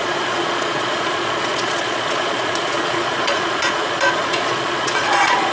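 Metal spoon scraping and clinking against a frying pan as cooked chicken pieces are tipped into a pot of broth, with a few sharp clinks in the second half over a steady background hiss.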